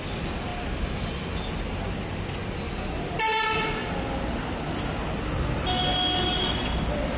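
Road vehicle horns honking over a steady rumble of town traffic: a short, loud blast about three and a half seconds in, then a longer, softer honk lasting about a second.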